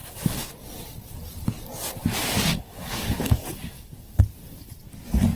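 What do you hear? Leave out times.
Irregular close-up handling sounds: rustling and scraping with scattered light knocks.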